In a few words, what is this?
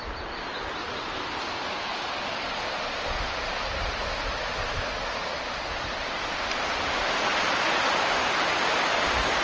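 river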